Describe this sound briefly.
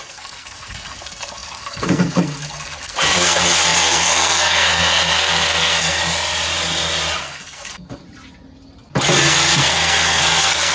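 Pressure washer spraying water onto a portable metal charcoal grill, switched on and off.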